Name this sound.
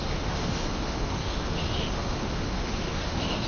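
rain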